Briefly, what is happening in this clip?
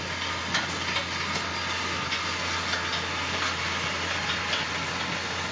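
Diesel engine of a LiuGong motor grader running while it works soil and gravel.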